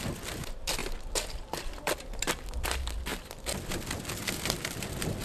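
Burning charcoal in a small brick-ringed pit crackling and popping with many sharp irregular snaps as it is fanned by hand, a low rush of moving air underneath.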